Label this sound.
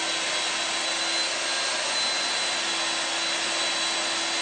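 chain saw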